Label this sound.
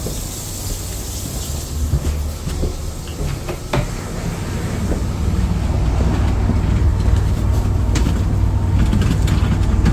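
hydrojetter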